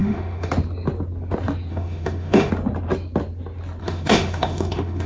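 Small advent-calendar blind bag being handled and torn open: scattered crinkling and small clicks, with two louder sharp clicks about two and a half and four seconds in.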